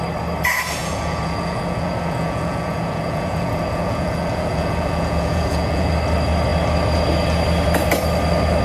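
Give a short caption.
Renfe class 334 diesel locomotive's Caterpillar V12 engine running steadily as the loco moves slowly past, growing louder as it nears.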